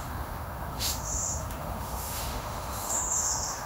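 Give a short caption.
Open-air ambience: wind rumbling on the microphone.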